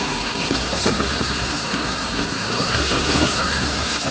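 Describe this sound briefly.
Small off-road vehicle's engine running and revving up and down repeatedly as it drives along a bumpy dirt trail, with knocks and rattles from the jolting ride.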